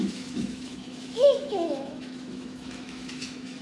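Soft rustling as stiff artificial olive-tree branches are handled and fitted into the trunk, under a steady low hum, with one brief voice sound about one and a half seconds in.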